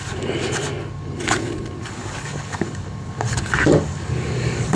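Clutch-kit parts and their packaging being handled in a cardboard box: light rustling with a few short knocks and taps, the sharpest just before four seconds in, over a faint steady hum.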